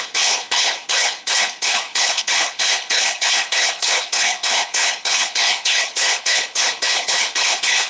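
Hand hammer striking a red-hot steel dish on a steel plate, about four ringing metal-on-metal blows a second, flattening the heated centre of the bowl into the bottom of a frying pan.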